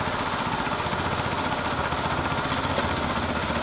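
A small engine running steadily, with a rapid, even pulsing beat.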